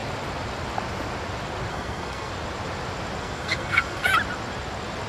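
Steady rush of fast-flowing spillway tailwater, with a few short bird calls about four seconds in.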